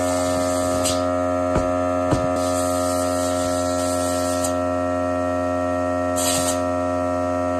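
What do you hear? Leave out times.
A steady electrical-sounding hum made of many constant tones.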